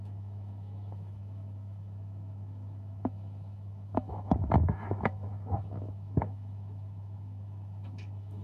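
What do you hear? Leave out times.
Metal tongs clinking and knocking against an aluminium cooking pot as chicken wings are turned, in a few short clusters over a steady low hum.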